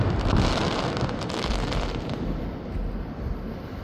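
Aerial fireworks: the rumble of a shell burst fades out, a single sharp bang comes about half a second in, then faint crackling runs for a second or two.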